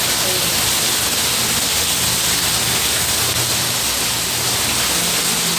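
Steady hiss of heavy rain falling.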